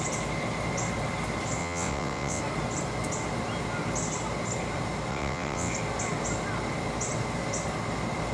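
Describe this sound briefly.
Outdoor backyard ambience.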